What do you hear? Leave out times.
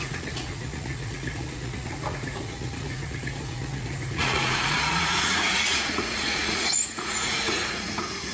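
Tractor-driven straw bedding blower running steadily, its engine and fan blowing chopped straw over the cows' bedding.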